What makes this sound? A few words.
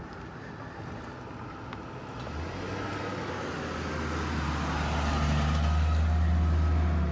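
car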